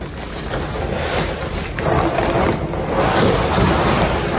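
Plastic wrapping and a cardboard box rustling and crinkling as an item is unpacked, with irregular sharp crackles that grow louder after about two seconds.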